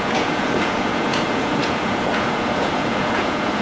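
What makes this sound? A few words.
clicks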